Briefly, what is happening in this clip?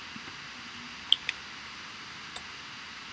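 A few sharp clicks over a faint steady hiss.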